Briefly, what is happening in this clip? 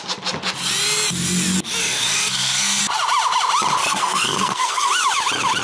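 Cordless drill driving screws into plywood, its motor speed rising and falling in stop-start pulses.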